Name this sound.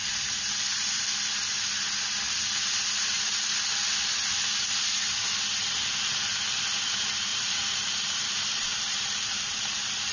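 frying meat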